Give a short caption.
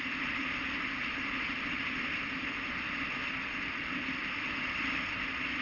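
KTM 990 Adventure's V-twin engine running steadily at cruising speed on a dirt track, mixed with wind rushing past the camera.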